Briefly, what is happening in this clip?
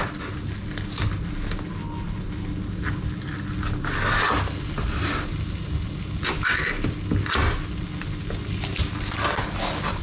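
Eggs and tomato sauce sizzling in a frying pan while a spatula stirs and scrapes through them.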